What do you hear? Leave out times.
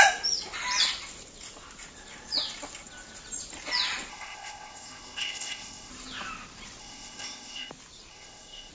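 Live country chicken squawking and clucking in repeated loud bursts while held upside down by its legs.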